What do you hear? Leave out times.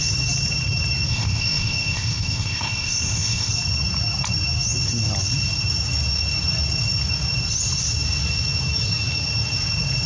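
Insects calling steadily, one unbroken high-pitched whine, over a low steady rumble.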